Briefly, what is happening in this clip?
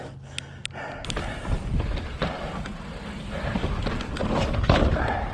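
Full-suspension mountain bike rolling over loose rock and dirt, with the tyres crunching and the bike rattling over stones and wind rumbling on the camera microphone.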